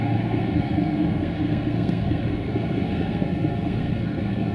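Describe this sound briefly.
Diesel locomotive engines idling: a steady, even engine hum with a fine throbbing pulse that does not change.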